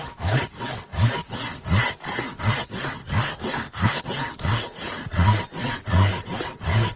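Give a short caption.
Silky hand pruning saw cutting through a fallen tree.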